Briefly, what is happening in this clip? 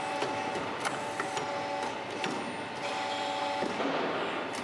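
Hydraulic pipe bending machine working through its bend cycles: a hum that comes and goes with each stroke, with clicks and metallic clanks as the tube is clamped and bent.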